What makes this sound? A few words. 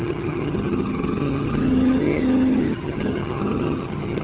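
dirt bike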